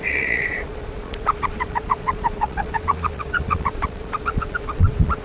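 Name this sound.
hamster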